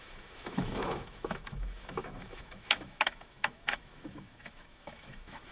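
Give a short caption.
Scattered light clicks and knocks of plastic and metal, with rustling, as an air intake duct is fitted back into an engine bay by hand.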